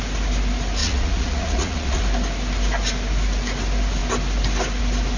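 Felt-tip pen writing on paper: faint, scattered scratches and ticks of the pen tip as block letters are drawn, over a low steady hum.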